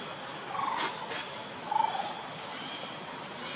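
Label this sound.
animal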